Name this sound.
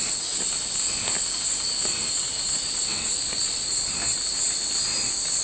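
cicada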